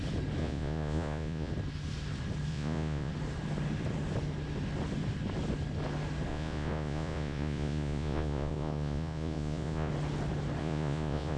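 A small fishing boat's engine runs at a steady pitch while the boat crosses a rough, wind-whipped sea. Heavy wind buffets the microphone, and waves splash irregularly against the boat.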